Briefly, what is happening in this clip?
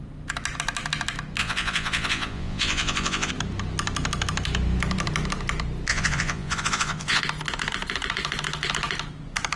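Fast typing on a mechanical keyboard: lubed Gateron Mink linear switches in an O-ring-mounted jjw Cloudline TKL with an aluminium plate and GMK keycaps, in runs of rapid keystrokes with brief pauses.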